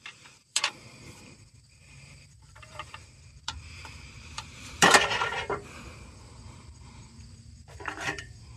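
Steel screwdriver clinking and scraping against the brass rings of an excavator's rotary manifold as it is pried at: a few light metal clicks, one sharp ringing clank about five seconds in, and another clank near the end.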